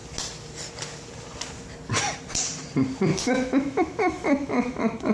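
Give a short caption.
A few light clicks and taps.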